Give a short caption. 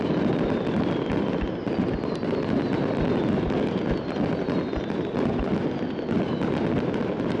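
Fireworks going off in a rapid barrage, a star mine: dense, continuous crackling and popping with many sharp reports, and several high whistles that each fall slightly in pitch.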